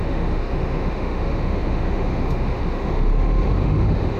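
Heavy truck's diesel engine running, heard from inside the cab, with its low rumble growing louder about three seconds in.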